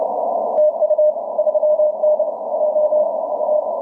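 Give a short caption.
Morse code (CW) signals on the 30-metre amateur band through a ham radio receiver's narrow CW filter, over steady band hiss: several stations keying at slightly different pitches, the 3D2EU DXpedition and callers in its pileup.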